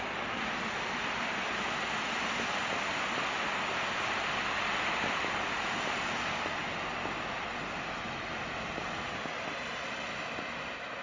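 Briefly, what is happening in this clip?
Conic firework fountains hissing steadily as they spray sparks.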